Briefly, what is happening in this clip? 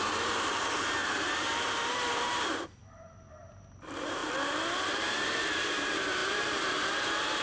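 Echo 58V battery-powered chainsaw cutting into a log: a loud, steady electric whine with the chain running, its pitch sagging and rising as the load changes.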